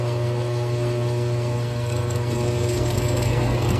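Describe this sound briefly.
Rong Fu RF-31-style mill-drill spindle starting up and running steadily with a hum.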